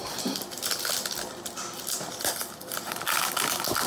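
Foil wrapper of a Yu-Gi-Oh! booster pack crinkling in the fingers and being torn open. Scattered light crackles give way to a louder burst of crackling and tearing about three seconds in.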